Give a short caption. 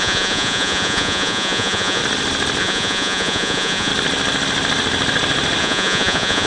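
Helicopter in flight heard from inside the cabin: a steady engine and rotor drone with a constant high whine.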